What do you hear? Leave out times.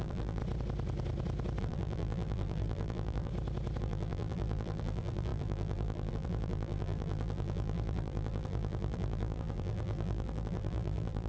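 Can-Am Outlander XMR ATV engine idling steadily while the machine stands still, with water rushing through a breached beaver dam behind it.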